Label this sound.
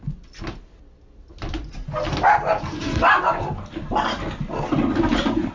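dog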